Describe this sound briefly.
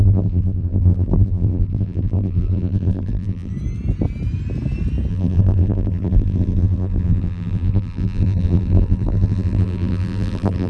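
Turbomeca Arriel turboshaft engine of an AS350 B2 AStar helicopter starting: a whine rises steadily in pitch as the gas producer spools up and the engine lights off, over a heavy low rumble. The main rotor is driven only through a free power turbine, with no clutch, so it is not yet turning with the engine.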